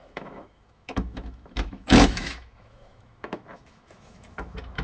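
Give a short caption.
Cordless impact driver run in about five short bursts, backing out the 13 mm bolts that hold a spare-tire carrier. Lighter clicks and knocks come between the bursts.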